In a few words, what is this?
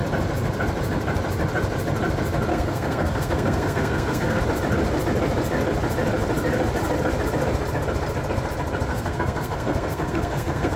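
diesel locomotive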